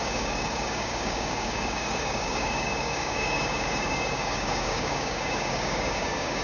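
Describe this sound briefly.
Homemade metal lathe running steadily under power, its motor and spindle giving an even noise with a steady high whine, while the tool takes a smooth cut without chatter.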